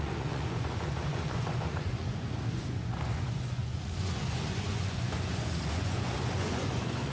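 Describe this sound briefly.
Several demolition derby trucks and SUVs with their engines running and revving together, a loud, steady, low rumble.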